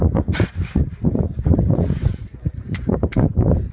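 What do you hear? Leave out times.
A metal shovel scraping and striking into wet, gravelly ground in a run of short, sharp strokes.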